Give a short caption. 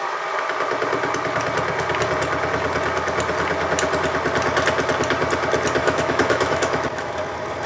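Sieg SX2P mini milling machine running with an indexable face mill cutting across an aluminium block, a steady motor whine with a fast chatter of the cut.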